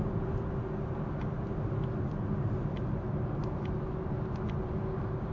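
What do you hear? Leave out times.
Car driving at motorway speed, heard from inside the cabin: steady road and engine noise.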